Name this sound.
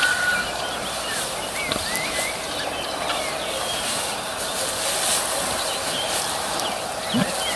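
pig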